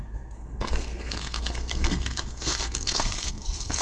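Plastic packaging crinkling and rustling as it is pulled open by hand, with a few louder rips and crackles near the end.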